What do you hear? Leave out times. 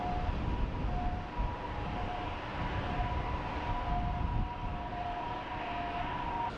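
Airliner engines at an airport give a steady whine that slowly falls in pitch, over a heavy low rumble of wind on the microphone.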